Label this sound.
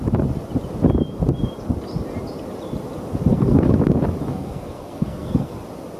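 wind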